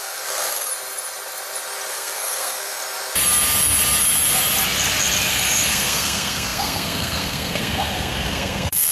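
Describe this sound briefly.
Angle grinder with a flap disc polishing a cast steel anvil: a steady motor whine with the hiss of the disc rubbing on the metal.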